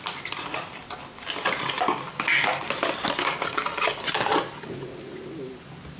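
A string of light clicks, knocks and clinks of hard objects being handled as a glass bottle of fountain-pen ink is picked up and set down on the table, the loudest knock about two and a half seconds in.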